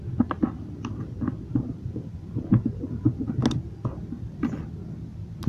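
Double-edged razor blade cutting into a plastic ballpoint-pen barrel. Irregular sharp clicks and crunches come as the blade bites and the plastic gives, and the loudest is about two and a half seconds in.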